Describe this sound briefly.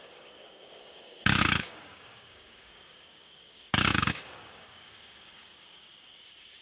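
A 500-gram aerial repeater cake with strobe effects firing. A rising hiss.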